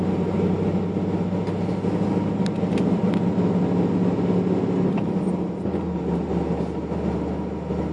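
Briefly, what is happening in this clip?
Engine and road noise of a vehicle on the move, heard inside the cab.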